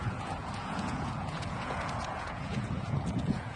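Footsteps on dry, stony dirt as a person and a leashed dog walk, over a faint steady hiss.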